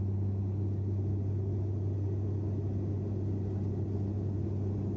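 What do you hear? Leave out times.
Cabin drone of an ATR 72-600's Pratt & Whitney PW127 turboprop and six-bladed propeller in flight, heard from a window seat beside the engine: a loud, steady deep hum with a strong low tone.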